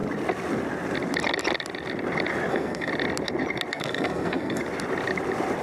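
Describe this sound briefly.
Bicycle riding over a trail of dry leaves and thin snow: steady tyre and drivetrain noise with frequent clicks and rattles as the bike jolts over the ground.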